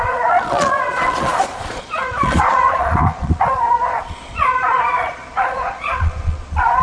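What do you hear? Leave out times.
Rabbit hounds baying as they run a rabbit's trail through the briars.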